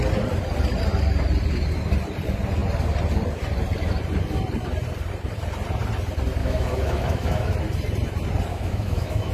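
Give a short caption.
Steady low rumble with faint voices of people in the background.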